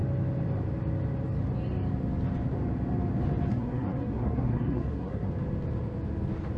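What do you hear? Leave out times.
Mercedes-Benz O530 Citaro Ü city bus heard from inside the passenger cabin while driving.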